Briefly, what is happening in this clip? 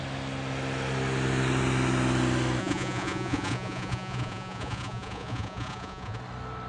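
Jet engines of a taxiing Boeing 737 MAX running at low power, a steady whine over a low rumble.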